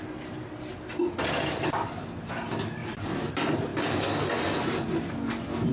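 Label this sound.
nail gun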